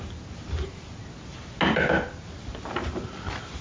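Three quick knocks in a row about halfway through, like a knock at a door, over quiet room tone.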